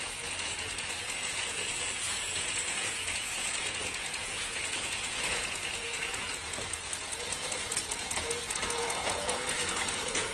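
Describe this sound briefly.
Factory machinery running with a dense, rapid mechanical clatter.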